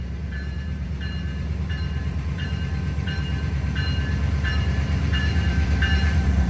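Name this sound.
train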